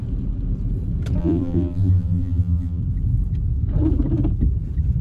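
Steady low rumble of a car driving on a wet road, heard from inside the cabin, with a single sharp click about a second in.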